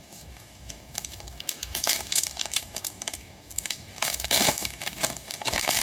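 A foil trading-card pack (2020 Panini Mosaic football) being crinkled and torn open by hand in nitrile gloves: crackling wrapper noise in three bunches of sharp crinkles, starting about a second in.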